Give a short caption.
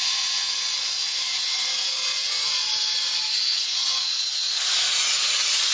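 Electric angle grinder with a thin cut-off disc cutting through sheet-steel floor panel: a continuous loud grinding screech, the motor's whine rising and falling in pitch as the disc bites and is eased off.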